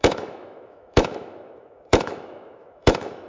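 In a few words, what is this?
rifle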